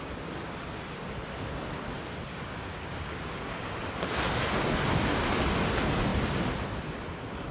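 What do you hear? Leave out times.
Small sea waves breaking and washing up a sandy beach over a steady surf hiss.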